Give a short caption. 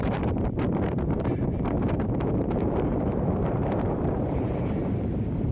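Strong wind buffeting the microphone, over the rush of sea water washing along the bow of a ship under way.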